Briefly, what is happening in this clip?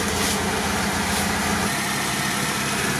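Off-road vehicle engine idling steadily.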